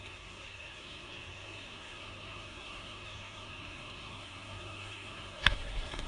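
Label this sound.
post driver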